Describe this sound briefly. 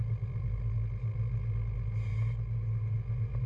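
Three Evinrude 300 V6 two-stroke outboard motors running at low throttle with a steady low hum.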